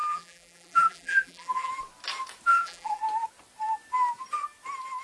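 A whistled tune: short wavering notes that step up and down in pitch, with scattered clicks between them.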